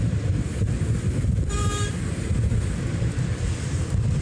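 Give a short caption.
Steady low rumble of road traffic and wind on a camera riding through city traffic.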